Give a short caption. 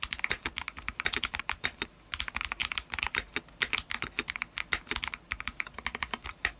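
Typing on a modded Tester84 mechanical keyboard with Panda Fish frankenswitches (Outemu Red Panda stems in Akko Starfish housings, dual-stage springs) and HexGears Soda doubleshot keycaps, the case treated with tape and PE foam. A few scattered key presses come first.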